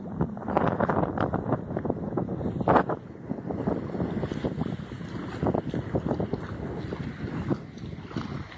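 Strong wind buffeting the microphone in uneven gusts.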